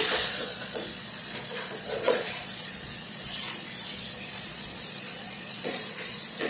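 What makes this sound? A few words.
water tap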